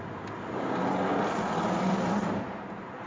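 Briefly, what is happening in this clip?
Mercedes SLS AMG's 6.2-litre V8 with a Supersprint aftermarket exhaust, heard from a following car, revving hard in two loud bursts.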